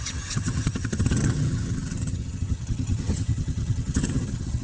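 Kawasaki KLE500 parallel-twin engine catching about half a second in, with a short rev, then settling into a steady, evenly pulsing low-rev idle. A couple of knocks are heard from the bike near the end.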